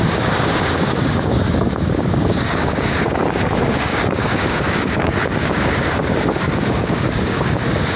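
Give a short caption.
Sea waves breaking and washing up a sandy beach, with strong wind buffeting the microphone in a steady low rumble.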